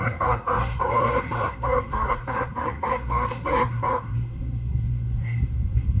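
A black hen clucking, a quick run of short, even clucks, about three or four a second, that stops about three and a half seconds in.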